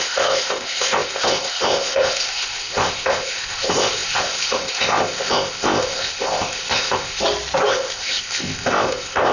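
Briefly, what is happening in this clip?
Steel spoon scraping and knocking against a black pan, stirring scrambled egg with onion and green chilli as it fries with a light sizzle.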